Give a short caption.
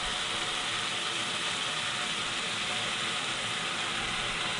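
Boiling water poured over basmati rice fried in oil in a pan, the hot oil sizzling and the water bubbling hard: a steady, loud hiss.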